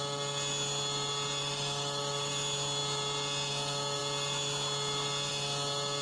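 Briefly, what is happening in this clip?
Syil X7 CNC milling machine cutting an aluminium triple clamp top plate with an end mill under flood coolant. It is a steady whine made of several constant tones over a constant low hum.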